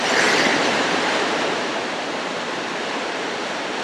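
Steady rush of flowing river water, a little louder in the first second and then even.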